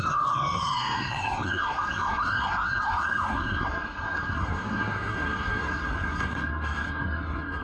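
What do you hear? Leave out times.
Emergency vehicle siren.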